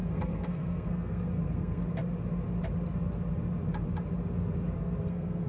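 A steady low hum, with faint, irregular clicks from chewing a bite of fried chicken.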